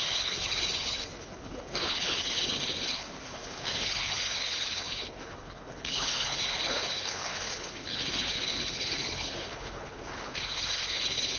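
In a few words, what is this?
fishing reel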